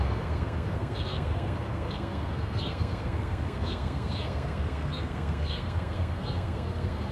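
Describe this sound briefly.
Small birds chirping.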